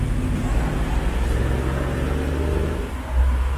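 Low rumble of a passing motor vehicle with faint engine tones. It holds steady, swells briefly near the end, then fades.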